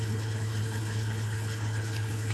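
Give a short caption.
Steady low electric hum of a small motor running.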